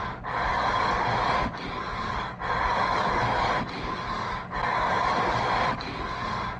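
Heavy breathing, drawn in and out about once every two seconds as a hissing rush of air.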